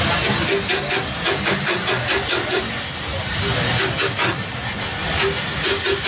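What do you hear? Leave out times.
Gas welding torch hissing steadily as its flame welds a steel exhaust pipe seam.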